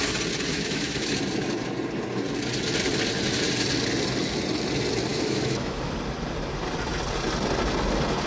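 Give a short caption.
Automatic car wash machinery working around the car, heard from inside the cabin.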